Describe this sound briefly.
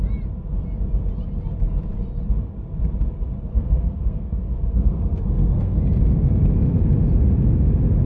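Airliner jet engines.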